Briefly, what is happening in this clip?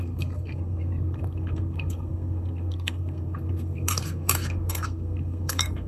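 Close-up chewing of spicy instant noodles, eaten from chopsticks.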